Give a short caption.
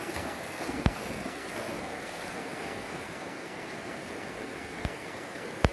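River water flowing over rocks in a steady wash, with a few short low thumps scattered through it.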